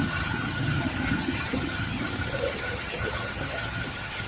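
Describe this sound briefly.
Heavy rain pouring down in a steady, even hiss.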